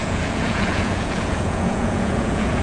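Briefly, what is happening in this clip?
Jetfoil high-speed jet boat running foilborne past.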